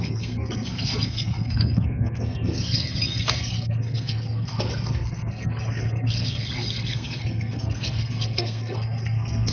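Boat engine idling with a steady low drone, with a few faint clicks over it.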